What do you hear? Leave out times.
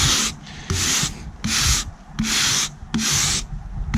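Hand brush sweeping sawdust off the rough-sawn face of a freshly chainsaw-milled wooden slab.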